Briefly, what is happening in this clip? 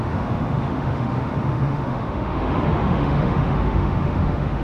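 Outdoor city traffic noise.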